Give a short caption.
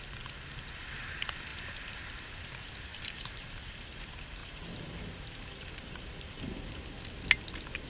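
Light thunderstorm rain: sparse raindrops ticking close by over a faint steady hiss.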